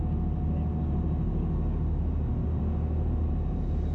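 A fishing party boat's engines running with a steady low drone, under a constant rush of wind and water noise.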